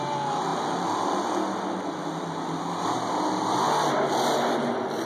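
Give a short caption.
Max-D monster truck's supercharged V8 engine revving hard as the truck stands on its rear wheels and spins through a wheelie.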